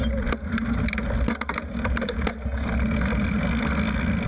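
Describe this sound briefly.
Riding noise of a Giant Trance mountain bike on pavement, picked up by a camera clamped to its frame: a steady, loud rumble of wind and rolling tyre.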